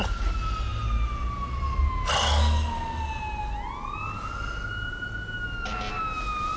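A siren wailing slowly: its pitch falls over about four seconds, then rises again and levels off. Under it runs a low rumble, with a few short bursts of noise.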